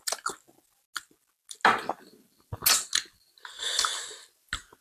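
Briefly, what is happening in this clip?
Close-miked eating sounds of people chewing food eaten by hand: scattered soft mouth smacks, clicks and crunches.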